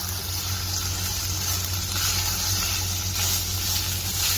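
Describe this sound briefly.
Marinated chicken pieces sizzling in a pot now that their cooking water has boiled dry, stirred with a spoon. A steady sizzle throughout.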